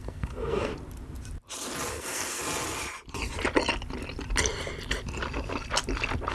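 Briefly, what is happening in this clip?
A person eating spicy kalguksu, thick knife-cut wheat noodles, close to the microphone.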